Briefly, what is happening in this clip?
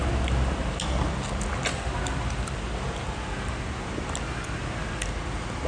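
A child eating ripe mango flesh off the piece by hand: scattered wet mouth clicks and smacks over a low steady hum.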